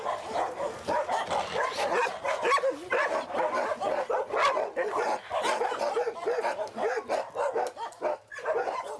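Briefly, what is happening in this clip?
A large pack of dogs barking together, many at once and without a break.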